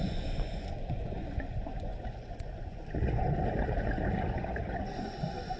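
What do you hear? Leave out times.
Underwater scuba breathing through a regulator.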